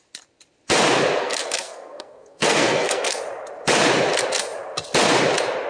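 Four shots from a 12-gauge RIA Carina pump-action shotgun, spaced a little over a second apart, each followed by a long fading echo. Short clicks between the shots are the pump being racked to chamber the next shell.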